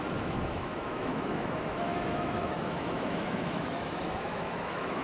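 Loud, steady rushing of whitewater from a big standing wave on a flooded river, heard close to the water as a kayak surfs on the wave.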